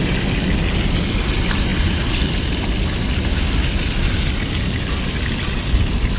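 A steady rushing hiss over a low wind rumble on the microphone, with a few short clicks near the end as a butane canister is fitted into a portable camp stove.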